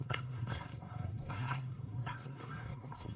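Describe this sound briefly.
Field cricket chirping.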